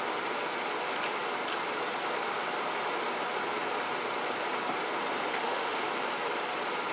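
Insects trilling steadily on a summer night: a continuous high tone with shorter repeated trills just below it, over an even hiss. No firework bursts stand out.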